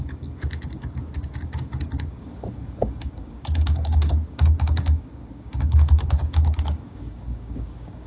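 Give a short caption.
Typing on compact wireless keyboards tried one after another, in short runs of quick key clicks with pauses between.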